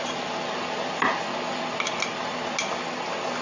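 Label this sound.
screwdriver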